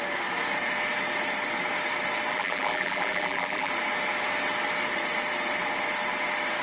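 Handheld vacuum cleaner motor with a narrow crevice nozzle, switched on and whining up to speed in the first half-second, then running steadily with a high whine over rushing air. About six and a half seconds in it is switched off and the whine falls in pitch as the motor winds down.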